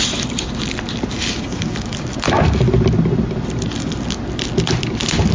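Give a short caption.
Small plastic-wrapped packets being cut open with a small knife and handled: crinkling and tearing wrap, with scattered sharp clicks and scratches.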